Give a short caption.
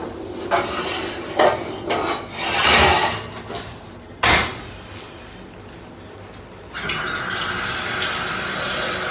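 A few sharp clanks of pots being handled.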